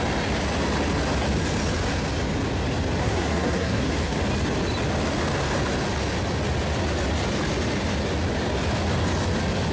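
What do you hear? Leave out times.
CSX freight train rolling past, a steady, even noise of cars and wheels running on the rails.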